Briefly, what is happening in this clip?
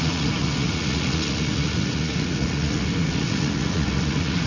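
John Deere S660 combine harvester running steadily.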